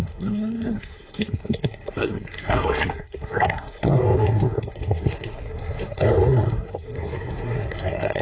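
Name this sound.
underwater water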